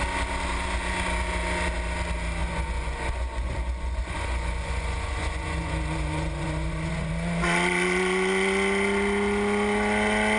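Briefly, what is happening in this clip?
Porsche 997 GT3 RS's naturally aspirated flat-six, fitted with an aftermarket X-Ost exhaust and heard right at the tailpipes. It revs up through the gears.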